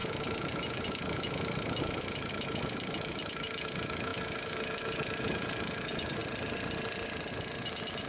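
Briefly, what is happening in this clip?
Rhino GDP-30 gas-powered post driver running at full throttle, its hammer rapidly pounding a steel T-post into the ground.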